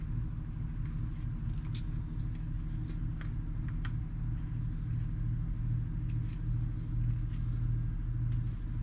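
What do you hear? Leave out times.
A steady low hum.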